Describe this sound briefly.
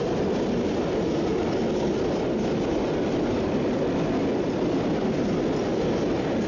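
A long freight train of loaded ore hopper wagons rolling past close by, with the steady noise of wheels on rail.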